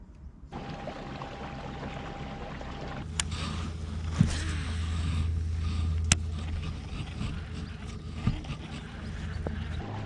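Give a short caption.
Motorized fishing kayak under way.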